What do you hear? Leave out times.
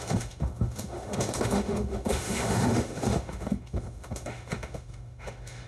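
A cardboard box being opened and handled by hand: scattered knocks and thumps, four of them loud, mixed with rustling and scraping of cardboard and contents.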